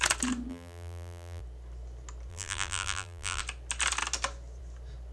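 Typing on a computer keyboard: a quick run of key clicks at the start, then three more rapid bursts of keystrokes in the middle, over a steady low hum.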